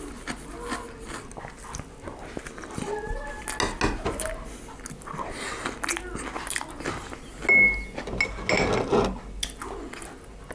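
Close-up eating sounds: chewing and mouth clicks as mashed potato and sausage are eaten from a metal spoon. A metal spoon clinks now and then against a plate or glass jar, the loudest a sharp clink with a brief ring about seven seconds in.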